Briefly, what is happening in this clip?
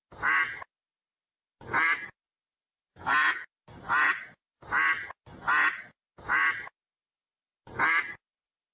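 A duck quacking.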